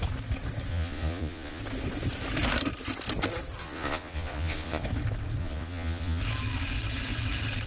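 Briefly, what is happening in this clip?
Wind buffeting the microphone of a camera riding along on a cyclocross bike at race speed, over the rattle of the bike on rough, dry ground.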